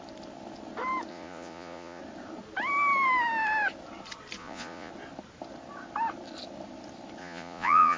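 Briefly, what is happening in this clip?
Very young black kitten mewing over and over.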